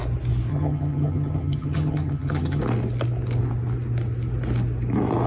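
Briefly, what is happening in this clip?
Cornstarch crunching as it is packed and pressed in the bowl. Faint crackles come first.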